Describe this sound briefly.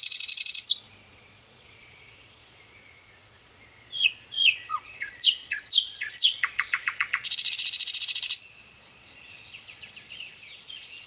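A songbird singing in loud phrases of rapid trills, each ending in a dense buzzy rattle.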